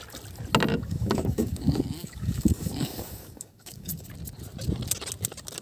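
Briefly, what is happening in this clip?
Water lapping and splashing against the hull of a small outrigger boat drifting on the open sea, with irregular knocks and slaps and no engine running.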